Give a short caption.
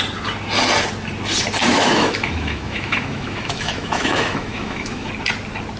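Eating sounds: noodles and soup slurped, with chewing and small clicks of utensils.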